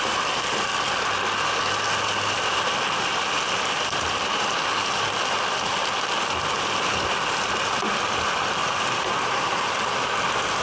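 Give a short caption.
Strips of spiced buffalo meat sizzling steadily in a hot pan as they are stir-fried, with a few sharp clicks of the spatula against the pan.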